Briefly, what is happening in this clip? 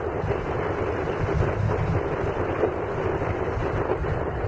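Light single-engine piston plane's engine and propeller running steadily, heard from inside the cabin as it rolls along a grass runway after landing.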